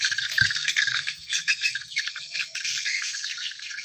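Many birds chirping together in a dense, busy chorus, growing gradually fainter toward the end.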